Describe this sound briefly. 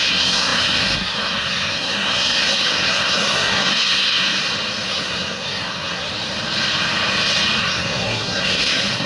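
Challenger MT775E tractor's diesel engine running steadily under load, pulling a ten-furrow Gregoire Besson plough through stubble, with a dense rushing noise over it.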